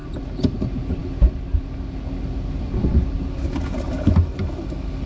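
Scattered knocks and thumps as fish are grabbed by hand in a bass boat's livewell, over a steady low hum.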